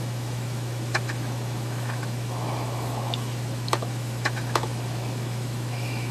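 A few faint, scattered clicks from a laptop being used to browse, four or so spread over several seconds, over a steady low hum.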